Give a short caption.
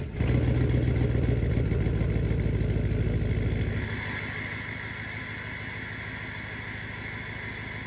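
2005 Ford F-250's 6.0-litre Power Stroke V8 turbodiesel, straight-piped with no catalytic converter, cold-started.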